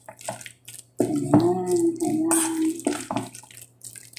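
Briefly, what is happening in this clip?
A hand squishing and tossing thinly sliced beef in a soy-sauce marinade in a stainless steel bowl: irregular wet squelches and slaps.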